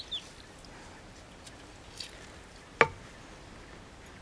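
One sharp knock with a short ring about three seconds in, from hard kitchen utensils being handled at the clay mortar. A few faint songbird chirps near the start.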